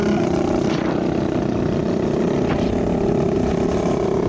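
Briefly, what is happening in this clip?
Small minibike engine running steadily at cruising speed, close up from the bike the recording rides on, with wind rushing over the microphone.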